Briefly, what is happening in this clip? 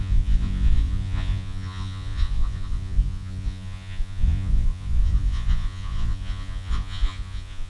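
Wind rumbling steadily on the camera microphone.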